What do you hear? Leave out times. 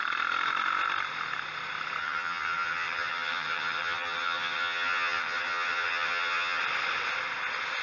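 Motorcycle engine idling.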